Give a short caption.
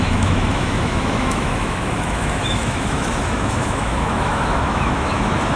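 City street ambience: a steady wash of traffic noise.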